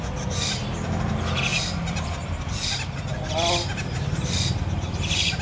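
Cage birds chirping in short high bursts about once a second over a steady low rumble, with a short pitched, wavering call about halfway through.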